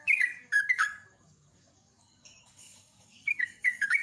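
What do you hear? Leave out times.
Yellow-vented bulbul singing: a long series of bubbling phrases, each a quick run of falling notes, with short pauses between them.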